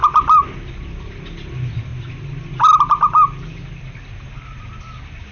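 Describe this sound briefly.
Zebra dove (perkutut) calling.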